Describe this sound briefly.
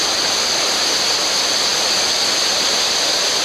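Steady, unbroken rushing of a large river's current, with small waterfalls pouring off the cliffs into it.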